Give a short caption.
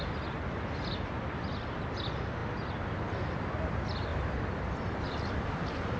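Steady city traffic rumble.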